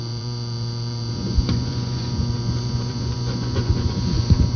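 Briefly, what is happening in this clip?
Hand drywall jab saw cutting through a drywall panel: irregular rasping strokes.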